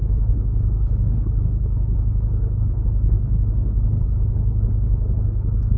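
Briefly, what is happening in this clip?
Steady low rumble of road and engine noise inside a car's cabin while driving, with a few faint short ticks.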